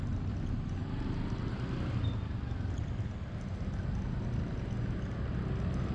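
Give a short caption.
Vehicle driving through city street traffic: a steady low rumble of engine and tyre noise, with the engine pitch rising and falling a few times as the speed changes.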